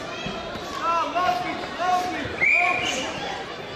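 Short shouted calls echoing in a large sports hall, coming every half second or so, with one louder, higher shout a little after two and a half seconds in.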